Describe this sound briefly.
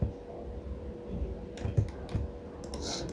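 Scattered light clicks of a computer mouse and keyboard being worked, over a faint steady hum.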